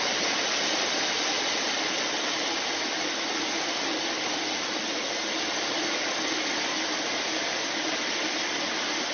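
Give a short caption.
Large horizontal band sawmill running steadily, its band blade cutting lengthwise through a huge log as the saw head travels along its rails.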